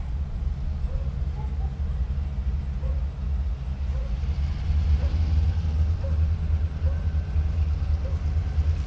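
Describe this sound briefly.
Diesel engines of EMD F-unit locomotives, an FP9A leading, running with a steady low rumble as the train approaches slowly; the rumble grows slightly louder as it draws nearer.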